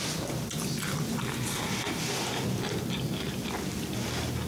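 Close-miked chewing of a mouthful of food, with frequent small wet mouth clicks.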